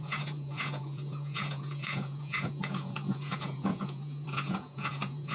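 Kitchen knife slicing through raw carrot and tapping the wooden cutting board, a crisp cut about twice a second, over a steady low hum.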